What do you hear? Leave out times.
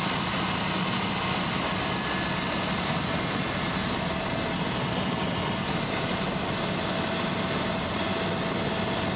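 Steady engine drone inside an aircraft cabin, an even hum with a constant low pitch and a fainter higher whine that never changes.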